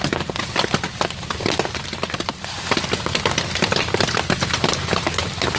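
Small campfire of split kindling crackling, with sharp, irregular pops and snaps several times a second, as sticks are laid onto it by hand.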